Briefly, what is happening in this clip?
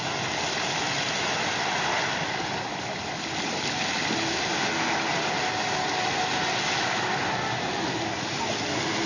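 Fountain water jets spraying and splashing back onto a lake, a steady rushing hiss that dips and swells several times as the jets change pattern.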